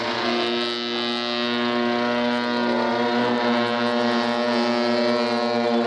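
Tibetan long horns (dungchen) blowing a steady, low held note, with some shifting higher tones over it near the middle.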